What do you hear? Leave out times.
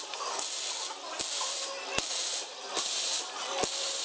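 Drill press bit cutting into a small metal block held in a machine vice.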